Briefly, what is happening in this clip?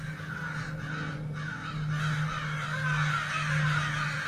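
A large flock of birds cawing in a dense, continuous chorus over a low steady hum.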